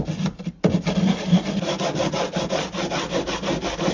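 Sandpaper rubbed quickly back and forth by hand over a car-body repair patch, about five or six strokes a second, scuffing deep scratches into it to prepare the surface. The strokes stop briefly a little under a second in, then carry on evenly.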